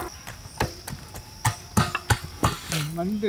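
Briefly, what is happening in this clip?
Wet slaps and squelches of a hand kneading and lifting thick, egg-and-cornflour masala paste in an aluminium bowl, about a dozen sharp slaps at uneven intervals.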